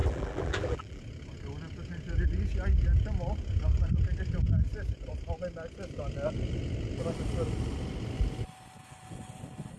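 Voices of people talking at a distance over an uneven low rumble that swells in the middle and drops away near the end.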